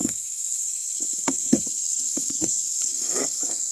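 Several sharp plastic clicks and knocks as a trolling-motor power plug is handled in its waterproof deck socket on a kayak, the loudest about halfway through. A steady high-pitched insect drone continues underneath.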